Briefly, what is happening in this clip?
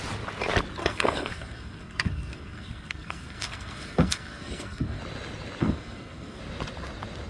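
A hooked smallmouth bass splashing and thrashing at the surface beside a kayak as it is brought to the boat: several short, sharp splashes.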